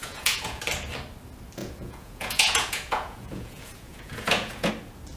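Small clicks and rattles of AAA batteries being handled and fitted into the plastic battery compartment of a round LED light, in four short clusters.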